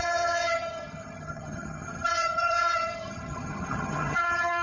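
Horn of an Alsthom diesel locomotive, No. 4201, running light as it approaches: three blasts, one ending under a second in, a short one around two and a half seconds in, and another starting near the end, with the engine rumbling between them.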